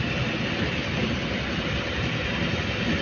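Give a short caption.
Kobelco long-reach excavator's diesel engine running steadily as it works.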